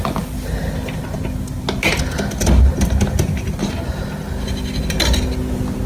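Plastic pet carrier's wire grille door being unlatched and swung open: scattered clicks and rattles of the metal door and latch, with a sharp click about two seconds in and a dull thump just under three seconds in. A faint steady hum runs underneath.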